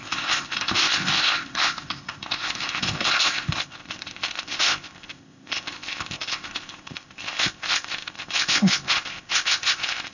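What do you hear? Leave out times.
A plastic twisty-puzzle cube being turned by hand, its layers clicking and clacking in irregular runs.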